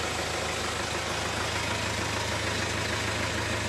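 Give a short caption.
Rambo 100 post driver's engine and hydraulic pump running steadily under load as the mast is tilted on its Y axis.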